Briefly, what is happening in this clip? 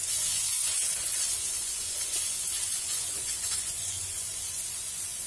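Ghee sizzling steadily under a buckwheat-flour (kuttu) stuffed paratha roasting on a flat tawa over a medium gas flame, while a spoon spreads ghee over its top.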